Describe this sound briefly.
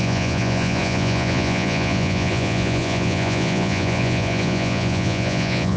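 A heavy farm machine's engine running steadily.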